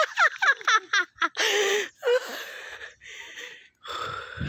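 Laughter: a quick run of short ha-ha bursts in the first second or so, then breathy, gasping laughs. A low thump comes near the end.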